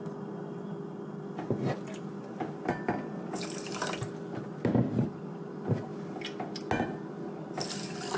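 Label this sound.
water pouring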